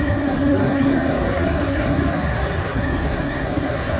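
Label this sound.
bulldozer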